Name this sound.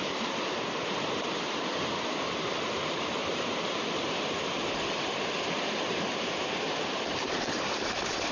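river water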